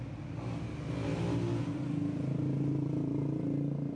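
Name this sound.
vehicle engine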